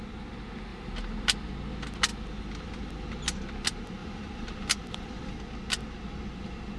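A car's engine and road rumble heard inside the cabin as it drives, getting louder about a second in as it pulls on, with scattered sharp clicks. The sound cuts out briefly near the start.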